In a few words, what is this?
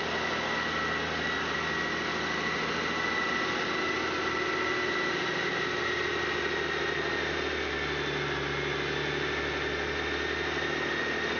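motorcycle engine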